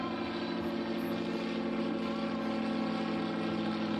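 Helio Courier light aircraft's single piston engine and propeller running steadily as the plane flies a display pass overhead, an even drone at constant power.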